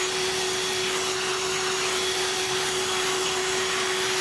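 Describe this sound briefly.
Black & Decker PAV1205 Pivot 12 V handheld car vacuum running steadily as its nozzle is drawn over a carpeted car floor mat: a constant rush of air with a steady motor whine at one pitch.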